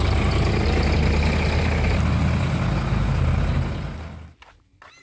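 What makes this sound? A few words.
tractor engine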